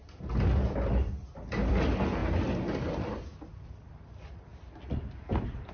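A sliding front door being rolled open along its track in two long pushes, each a rumbling scrape, followed a few seconds later by a couple of light knocks.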